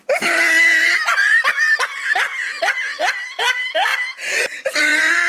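Loud human laughter: a held note, then a run of short ha-ha bursts at about two to three a second, and another held note near the end.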